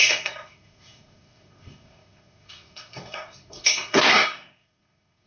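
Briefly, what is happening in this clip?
Short rustles and knocks from red-berried flower stems being handled, stripped of their leaves and pushed into a potted arrangement.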